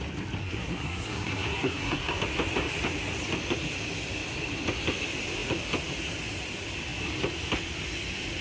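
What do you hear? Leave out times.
A narrow-gauge steam train, locomotive 99 7245 and its passenger coaches, pulling slowly into a station. The wheels click irregularly over the rail joints above a steady rumble.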